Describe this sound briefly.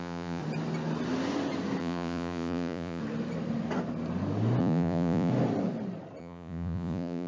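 Nissan GU Patrol's TD42T turbo-diesel straight-six working under load as the 4WD crawls over a rutted dirt track. The revs rise and fall.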